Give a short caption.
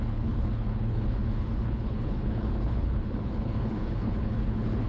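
Cab interior of a 1970 Chevy C10 pickup on the move: its straight-six engine running steadily with road noise, a constant loud drone.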